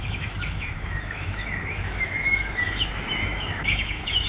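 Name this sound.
bird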